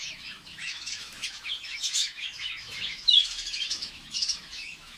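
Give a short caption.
A flock of captive finches, mostly zebra finches, calling.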